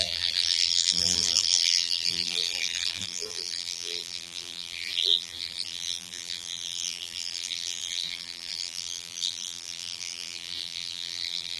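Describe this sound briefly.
Gouldian finches chirping and singing.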